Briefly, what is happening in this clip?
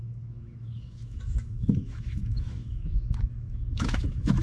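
Rustling and knocking of fishing gear being handled on a boat deck.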